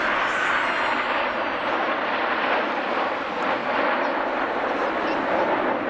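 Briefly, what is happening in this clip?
BAE Hawk T1 jets of the Red Arrows flying past, a steady rushing jet engine noise from their Adour turbofans.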